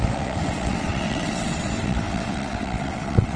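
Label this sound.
combine harvester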